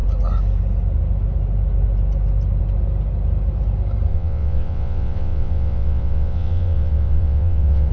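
Steady low rumble of engine and road noise inside a truck cab at motorway speed, growing slightly louder in the second half as the truck runs into a road tunnel.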